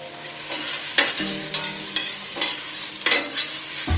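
A metal spoon stirring and scraping vegetables sautéing in oil in a stainless steel stockpot. There is a steady sizzle of frying, with a scraping stroke about once a second.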